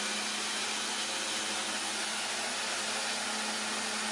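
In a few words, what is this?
belt grinder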